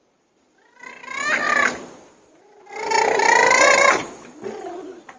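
A small child's high voice, faint, giving two drawn-out wordless calls, the second longer and wavering, about a second and a half and three seconds in.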